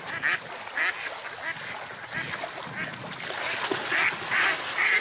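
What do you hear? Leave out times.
Mallard ducks quacking.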